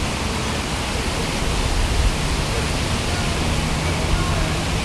Бригантина, вулиця Вячеслава Чорновола, Вінниця, Вінницька область, Україна - Alley12,7sound7thesoundofthepeninsula
Ukraine / Vinnytsia / project Alley 12,7 / sound #7 / the sound of the peninsula
27 June 2020